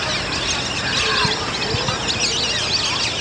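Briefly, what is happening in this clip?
A large flock of birds calling together, a dense chorus of many overlapping quick high chirps and whistles without a break.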